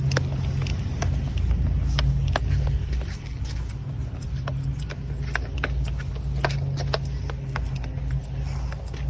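A steady low hum, like a running vehicle engine, with irregular sharp clicks and taps over it.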